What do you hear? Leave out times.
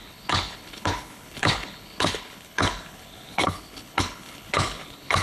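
Hatchet chopping into a block of wood set on a log chopping block, roughing out a wooden utensil.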